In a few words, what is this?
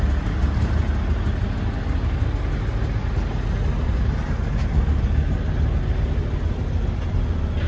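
engine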